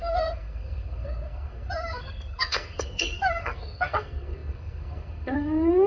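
Baby macaque squeaking and whimpering in a string of short, high calls, with a few sharp clicks in the middle, as it is laid down and stroked. A lower call that rises in pitch comes near the end.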